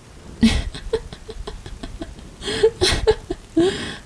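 A woman's voice laughing: a sharp breathy burst, then a quick run of short breathy ha's and a few longer voiced laughs.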